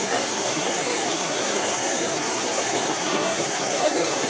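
Whitewater rushing steadily through an artificial concrete slalom channel, an even, unbroken rush of churning water.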